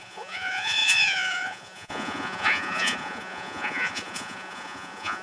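Bengal cat meowing: one long meow that rises then falls, followed by a few shorter meows, with faint light taps in between.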